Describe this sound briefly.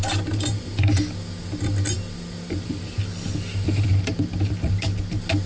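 Irregular small metallic clicks and ticks as a rusty sword's hilt is taken apart by hand: the pommel is turned off the threaded tang and the brass guard is worked loose. A steady low hum runs underneath.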